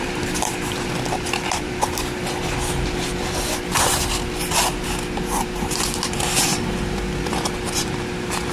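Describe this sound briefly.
Corrugated cardboard handled and pressed together by fingers: faint rubbing and rustling with many scattered small clicks and crackles.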